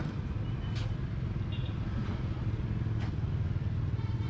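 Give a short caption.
Busy street ambience: motorbike engines running and passing over a steady low traffic rumble, with people's voices in the background.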